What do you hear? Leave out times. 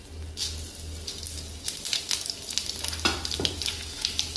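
Whole spices (bay leaves, cinnamon, green and black cardamom, cloves, peppercorns, cumin seeds) hitting hot oil in a non-stick pan, sizzling and popping, with clinks of a steel ladle stirring them. A low steady hum runs underneath.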